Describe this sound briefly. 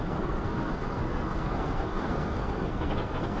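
Motorcycle engine running steadily at cruising speed, mixed with wind rush on the handlebar-mounted camera's microphone.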